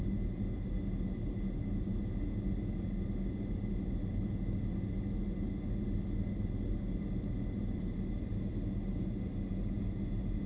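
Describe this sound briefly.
Boeing 757-200's Rolls-Royce RB211 turbofans idling while the aircraft stands still, heard inside the passenger cabin: a steady low rumble with a thin, unchanging high whine.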